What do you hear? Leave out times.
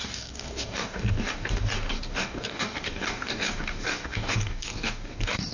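Close-miked chewing of chicken malai tikka with rice, eaten by hand.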